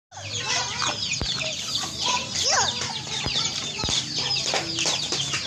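Chickens clucking, over dense high-pitched chirping, with three sharp clicks in the middle.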